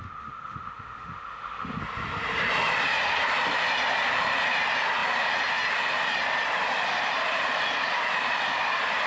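A Belgian InterCity train of M4 passenger coaches passing close at speed over a level crossing: its wheels on the rails come in suddenly and loud about two and a half seconds in, then hold steady. Before that, the crossing's warning bell rings as a steady tone.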